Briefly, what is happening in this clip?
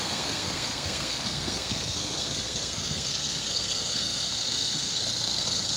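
Cars driving slowly through a flooded street: a steady rushing, sloshing hiss of water around their tyres over the low sound of their engines running.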